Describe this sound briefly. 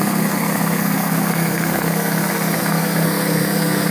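Gas-engine pressure washer running steadily, with the hiss of high-pressure water spraying from a rotary surface cleaner onto roof tiles.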